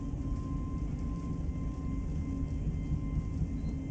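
Jet airliner's engines and landing-gear rumble heard inside the cabin during the take-off run: a loud, steady deep rumble with a steady thin whine over it.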